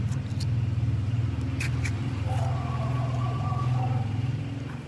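An engine running steadily with a low hum, with a few faint clicks over it.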